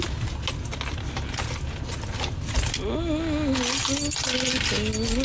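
Small metal objects jangling and clicking as a handbag is handled, busiest from about four seconds in. From about three seconds in, a woman hums a short wavering tune over it.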